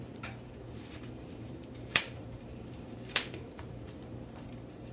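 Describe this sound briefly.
Broccoli being broken into florets by hand over a steel bowl: scattered sharp snaps and clicks, irregularly spaced, over a faint steady hum.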